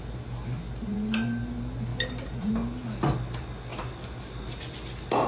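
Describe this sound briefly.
Scattered knocks and clatter of kitchenware at a sushi counter over a low steady hum.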